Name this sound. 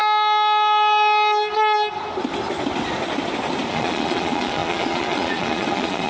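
train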